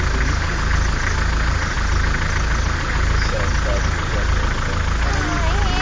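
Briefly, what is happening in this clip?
Vehicle engine idling with a low, steady rumble.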